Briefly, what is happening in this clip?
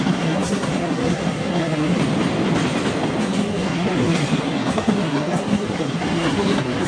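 Freight train's container flat wagons rolling past close by, a steady rumble of wheels on rail with frequent clicks and clatter.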